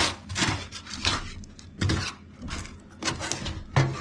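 Gloved hand rubbing and scraping over a rusty, filler-patched steel car body panel: a run of short, scratchy strokes.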